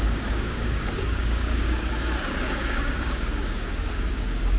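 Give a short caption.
Street traffic: a steady low rumble.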